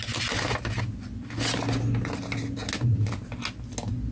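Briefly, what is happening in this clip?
A sheet of origami paper being folded and creased by hand: irregular crisp rustles and crinkles with short sharp creasing strokes.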